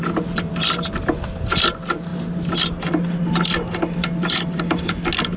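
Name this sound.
ratchet wrench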